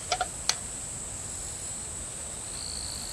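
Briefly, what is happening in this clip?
Insects chirping in a steady high drone, with a few sharp clicks.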